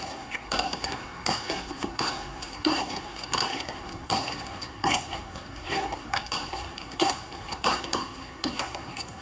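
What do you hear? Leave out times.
Muddler pressing and striking diced lime inside a metal cocktail shaker tin to press out the juice.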